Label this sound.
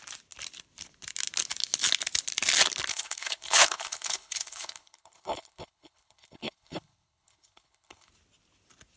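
foil wrapper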